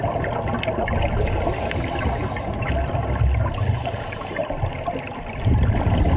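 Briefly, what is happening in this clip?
Scuba regulators heard underwater: a short hiss as a breath is drawn through a regulator, and a muffled low rumble of exhaled bubbles.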